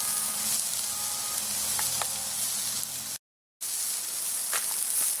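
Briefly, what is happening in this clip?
Hamburger patties sizzling loudly on the wire grate of a small charcoal grill, fat spitting onto the hot coals. A metal spatula clicks against the grate a few times as the patties are turned.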